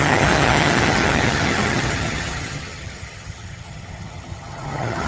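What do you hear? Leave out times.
Ocean surf washing onto a beach.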